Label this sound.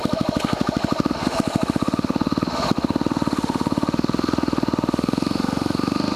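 motorcycle engine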